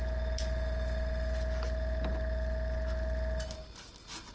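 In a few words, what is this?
airbrush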